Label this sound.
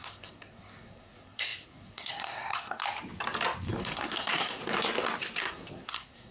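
plastic bag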